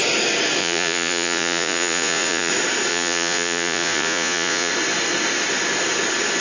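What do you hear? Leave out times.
Pressure washer running, its wand spraying a jet of water against a vehicle.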